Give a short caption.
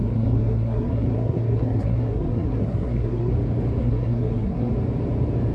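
A car cruising at speed on a motorway, heard from inside the cabin: a steady low drone of engine and tyres on the road.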